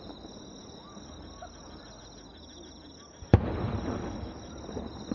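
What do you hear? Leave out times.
Aerial firework shells bursting.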